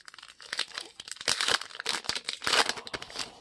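Plastic wrapper of a baseball card pack crinkling and tearing as it is opened: a dense run of crisp crackles, loudest in the middle, that dies away near the end.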